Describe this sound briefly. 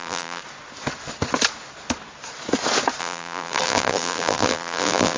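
A kitten scrambling and pouncing in a cardboard box.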